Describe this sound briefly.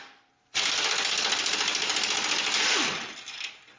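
Hand wrench working loose a steering rack mounting bolt, with scattered sharp metal clicks and knocks of the wrench on the nut.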